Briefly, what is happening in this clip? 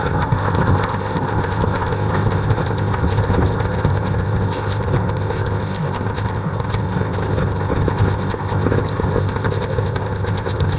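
Polaris RZR side-by-side's engine running steadily under way, with a constant low drone and the rumble and crunch of tyres on a dirt road.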